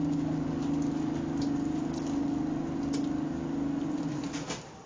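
Bus air compressor running with a loud, steady drone, then cutting out abruptly about four and a half seconds in with a short hiss.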